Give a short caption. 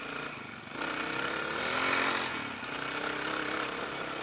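Off-road dirt bike engines running on a trail, the revs rising and falling again and again as the bikes accelerate and ease off.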